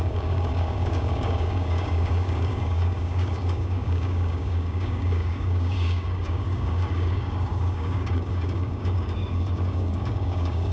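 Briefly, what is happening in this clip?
Steady low rumble of a road vehicle driving along a paved street: engine, tyre and wind noise.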